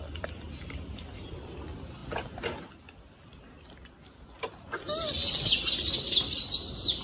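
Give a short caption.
Birds chirping.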